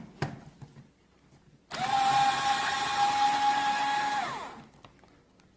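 Bosch cordless electric screwdriver running for about two and a half seconds as it backs out a screw. The motor whine holds steady, then falls in pitch as the motor stops.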